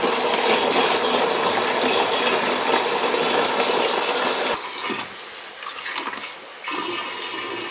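Water pouring or running in a steady rush that stops suddenly about four seconds in and starts again near the end.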